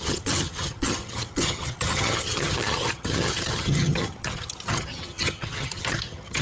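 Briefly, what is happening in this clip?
Hands squishing, kneading and stretching slime, with dense wet clicks, pops and crackles.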